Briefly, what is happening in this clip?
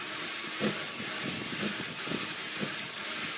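Workshop machinery running: a steady hiss with irregular low knocks and clatter.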